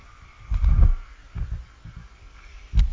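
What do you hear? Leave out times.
Irregular low thumps of handling noise on a GoPro action camera as it is moved and carried.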